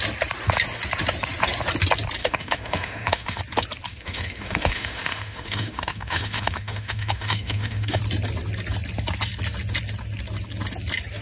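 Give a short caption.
Quail pecking at feed in plastic feeder trays and wood shavings: many quick, irregular taps and clicks, over a low steady hum.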